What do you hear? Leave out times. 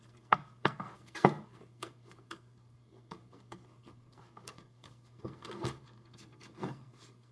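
Hands handling the black plastic case of a Channel Master DVR+ on a wooden table, tipping it up and setting it down while working the cover loose after its screws are out.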